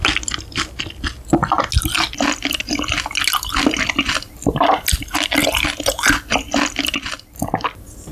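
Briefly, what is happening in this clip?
Close-miked eating sounds of grilled beef large intestine (daechang): repeated wet bites and chewing with crisp crunches.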